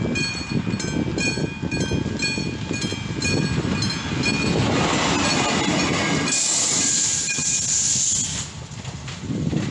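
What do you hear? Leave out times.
Level-crossing warning bell ringing in rapid, regular strikes while the crossing is closed.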